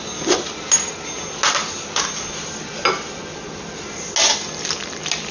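Ceramic bowls and plates knocking and clinking as they are handled, with a metal serving spoon against a bowl: a string of separate sharp knocks, the loudest about three-quarters of the way through.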